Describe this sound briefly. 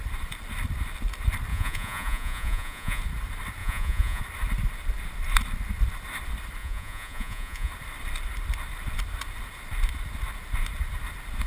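Wind buffeting the microphone: a low, gusting rumble that rises and falls.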